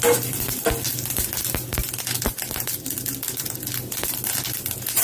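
Mustard seeds spluttering in hot oil in a steel kadai: irregular sharp pops and crackles over a light sizzle. Just before the end, a brief louder rush as urad dal is tipped into the pan.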